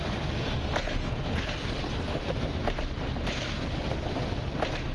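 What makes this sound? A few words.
freight train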